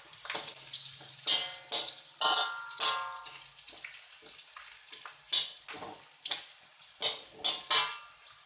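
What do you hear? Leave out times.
A metal spatula scraping and clanking against a metal wok during stir-frying. Each of about ten strikes leaves the wok ringing briefly, over the sizzle of garlic, green chillies and dried anchovies frying in oil.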